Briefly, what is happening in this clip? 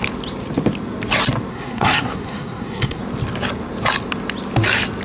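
Hands squeezing and turning raw chicken drumsticks in thick white batter in a metal bowl: irregular wet squelches, slaps and clicks.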